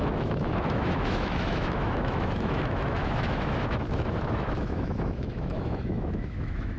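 Heavy wind buffeting the microphone of a camera on a moving electric mountain bike: a steady, loud low rumble that eases slightly past the middle.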